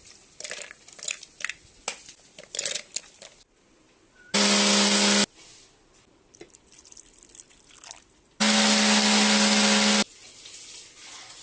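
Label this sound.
mixer grinder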